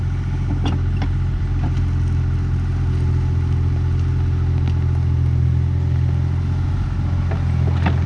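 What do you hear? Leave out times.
Kubota KX040 mini excavator's diesel engine running steadily while it works a tilting grading bucket.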